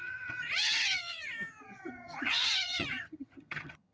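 Calico cat yowling: two long, drawn-out meows, the first long and bending up then down in pitch, the second shorter, followed by a few faint clicks.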